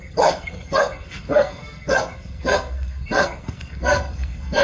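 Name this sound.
dog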